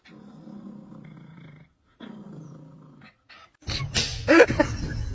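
Small Pomeranian-type dog growling: two long low growls, the second shorter. About three and a half seconds in, a much louder, noisier sound with short pitched cries takes over abruptly.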